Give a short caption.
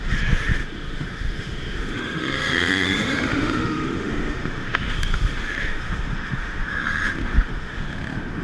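Off-road motorcycles racing close by, their engines running on and off the throttle, mixed with frequent knocks and rattles of a bike riding over rutted dirt.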